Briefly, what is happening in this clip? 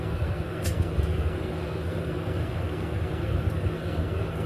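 Steady low machine hum, with a few sharp clicks of small pet nail clippers cutting a cat's claws.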